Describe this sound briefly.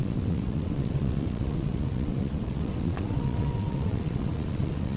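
Steady low rumble of a tow boat's engine mixed with rushing water and wind on the microphone.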